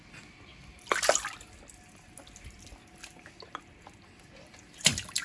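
Water splashing and dripping in a child's inflatable paddling pool: a splash about half a second in and another, longer one near the end, with small drips between.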